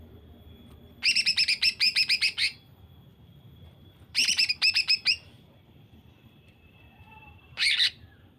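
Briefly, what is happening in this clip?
Female greater green leafbird (cucak ijo) singing in loud, very rapid machine-gun-like bursts.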